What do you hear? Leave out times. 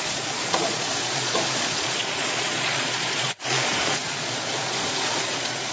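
Tomatoes, onions and spice powders frying in coconut oil in a pot with a steady sizzle, as the tomato softens and the oil begins to separate.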